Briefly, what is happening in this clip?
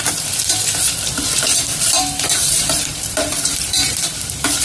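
A tempering (popu) of chana dal, urad dal, cumin and mustard seeds frying in hot oil and stirred with a spoon, with many sharp clicks over the sizzle.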